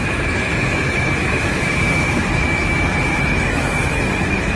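Large screen printing machine and its sheet-feeding rollers running: a steady mechanical hum and rush with a constant high-pitched whine.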